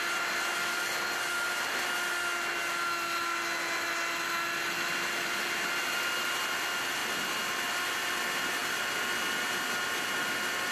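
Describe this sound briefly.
Model plane's motor and propeller running steadily with a whine, heard from on board over a rush of wind noise.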